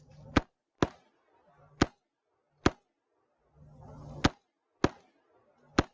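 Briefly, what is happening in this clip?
Ice-coated SIG MCX rifle, frozen after being soaked with water, firing about twenty single shots at an uneven pace.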